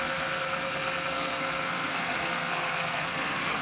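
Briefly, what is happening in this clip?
Bulldozer's diesel engine running steadily at low revs as the machine drives over a plastic feeder.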